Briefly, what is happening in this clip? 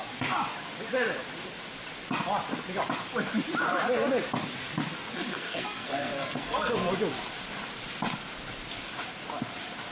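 Volleyball rally.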